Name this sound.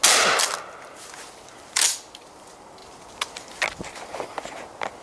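shotgun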